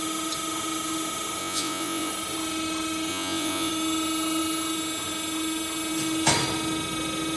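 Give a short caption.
CNC aluminium profile bending machine running as it rolls a profile into a curve.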